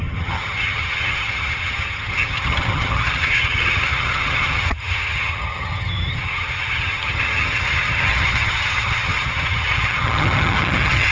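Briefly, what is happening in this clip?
Steady wind rushing and buffeting on a skydiver's body-worn camera microphone during the descent under a parachute canopy.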